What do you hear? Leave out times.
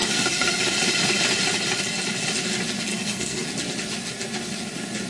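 Stuart Twin Victoria twin-cylinder model steam engine running on live steam: a steady rapid beat from the engine with a continuous hiss of steam.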